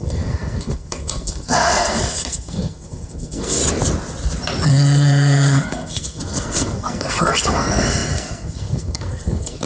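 Thin laser-cut plywood clock parts being handled and pressed together, making scattered light clicks and taps, with soft whispered muttering. About halfway through there is a short steady hum lasting about a second, the loudest sound here.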